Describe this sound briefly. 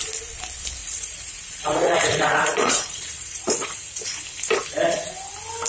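Chopped onions frying in oil in a pan, with a steady sizzle. A spatula stirs and scrapes them, tapping and clicking against the pan again and again.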